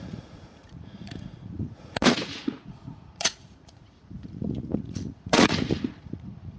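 Three rifle shots on a high-power match firing line: sharp cracks with short echoing tails, about a second and then two seconds apart. The first and last are the loudest.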